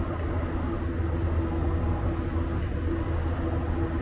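Cabin noise inside a rubber-tyred Montreal Azur metro train running through the tunnel: a steady low rumble with a motor hum that comes and goes.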